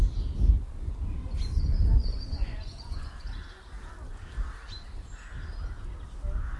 St James, Avebury, UK - 047 Avebury churchyard